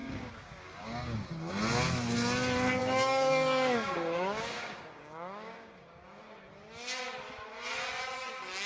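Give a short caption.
Ski-Doo snowmobile engine revving hard in deep powder, its pitch rising and falling again and again as the throttle is worked. It grows loud in spells as the sled comes close and drops back between them.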